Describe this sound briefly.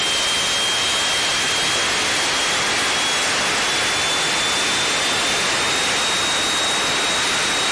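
Jet funny car's turbine engine running at the starting line.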